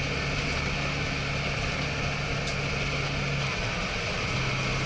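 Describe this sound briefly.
Iseki TJV semi-crawler tractor running along a road, its diesel engine droning steadily together with a constant higher whine from the drivetrain and half-track crawlers, a crawler noise that the owner finds a little worrying.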